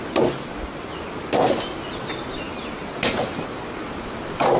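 A hand tool chopping into the ground and brush four times, about one sharp strike every second and a half, as a rat burrow is dug out.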